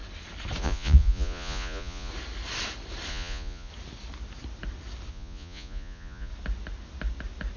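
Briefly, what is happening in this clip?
Stylus tip tapping and scratching on an iPad's glass screen in a run of small ticks while writing.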